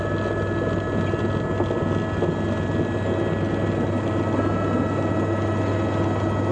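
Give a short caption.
Helicopter turbine engine and rotor heard from inside the cabin, running steadily with a constant high whine over a low hum, as the helicopter comes in to land.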